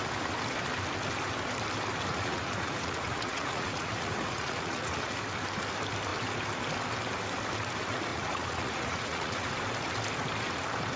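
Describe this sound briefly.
Steady running-water noise, like a flowing stream, used as the masking nature-sound track of a subliminal affirmation recording. It holds even throughout, with no distinct drops or splashes.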